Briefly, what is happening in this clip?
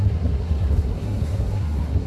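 Rheem furnace starting up: a steady low hum with a few light clicks.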